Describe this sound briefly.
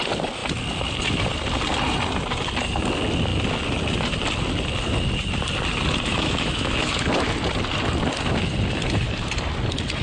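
YT mountain bike descending a dirt and forest trail at speed, heard from the handlebars: wind on the microphone and tyre rumble over the ground, with frequent knocks and rattles from the bike over bumps.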